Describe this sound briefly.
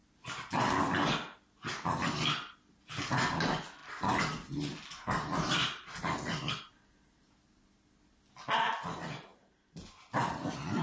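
Young dog barking and growling in repeated bouts, with short pauses between, while it plays with a beef bone: frustrated play at a bone it cannot get hold of.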